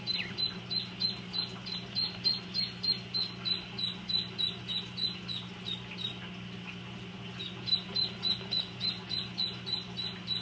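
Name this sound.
duckling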